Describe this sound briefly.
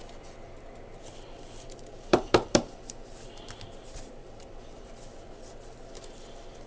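Hands handling a stack of trading cards on a table.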